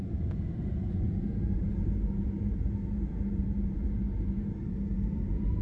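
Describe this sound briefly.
Airliner engines heard from inside the cabin while the plane taxis: a steady low rumble.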